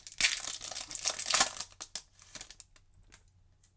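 Foil wrapper of a Panini Prizm basketball card pack crinkling as it is torn open by hand, a dense rustle for about the first two seconds, then only a few faint ticks.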